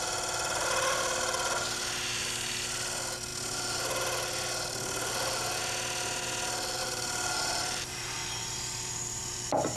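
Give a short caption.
Turning chisel cutting a spinning wooden pen blank on a mini lathe: a rough scraping of wood being shaved, in several spells with short breaks, over the steady hum of the lathe motor.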